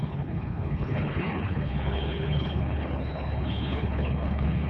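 Dense road traffic of motorcycles, auto-rickshaws and cars moving over a level crossing: a steady engine rumble with a few short horn toots.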